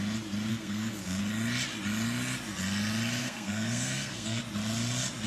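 Toyota Hilux 3-litre turbo-diesel engine revving hard while its tyres spin in a smoky burnout, the revs rising and dropping over and over, about twice a second, over a rushing hiss.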